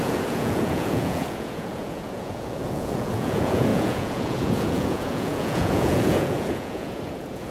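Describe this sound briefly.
Ocean surf.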